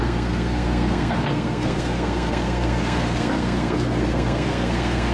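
A large fishing boat's engine running steadily with a low, even hum, with scattered small clicks and knocks on deck.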